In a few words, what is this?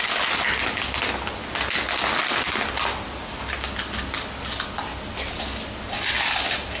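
snack bag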